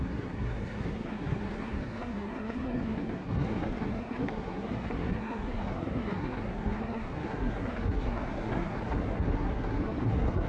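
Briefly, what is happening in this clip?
Wind buffeting the microphone over the rolling and rattling of an e-bike being ridden.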